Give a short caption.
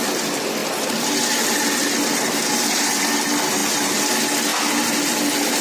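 Grape washing machine running: its motor-driven screw conveyor turns in the water trough, a steady hum under a wide watery hiss, while raisins pour from a plastic crate into the steel hopper.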